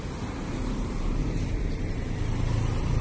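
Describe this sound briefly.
Street traffic: motor vehicles passing close by.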